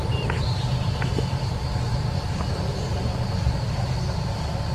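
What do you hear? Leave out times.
Steady background ambience: a low rumble under a constant high-pitched insect drone, with a few faint clicks and short chirps.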